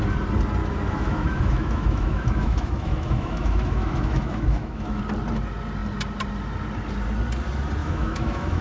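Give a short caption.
Caterpillar D6N LGP crawler dozer's diesel engine running steadily under load, heard from inside the cab.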